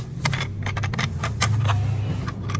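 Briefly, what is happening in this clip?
Hard plastic clicks, rattles and scrapes of a toy train's locomotive, passenger car and coal tender being set onto plastic track and coupled by hand, over a low steady rumble.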